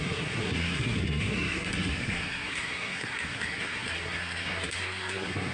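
Steady hiss of rain with a low rumble of distant thunder that swells about half a second in and then fades, plus a single sharp click near the middle.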